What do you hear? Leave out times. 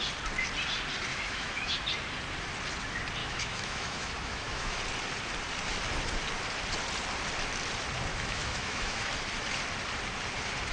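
Steady rain-like pattering hiss.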